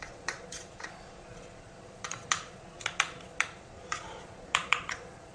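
Metal spoon tapping and clicking against a plastic ice cube tray and a steel bowl as desiccated coconut is spooned into the tray's cavities: a string of light, sharp, irregular clicks, bunched most thickly in the second half.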